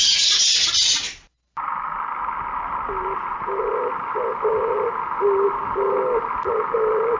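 A flying fox screeching in one harsh, high-pitched burst lasting about a second and a half. After a short gap comes a steady hissing sound with short, low hooting notes about twice a second.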